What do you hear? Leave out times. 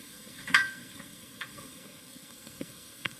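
Clicks and knocks of a micro-USB cable being plugged into a Samsung Galaxy S2 phone and the phone being handled.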